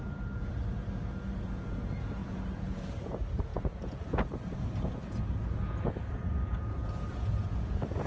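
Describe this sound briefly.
Wind buffeting the microphone over the steady low drone of a car ferry's engines and the rush of water along its hull.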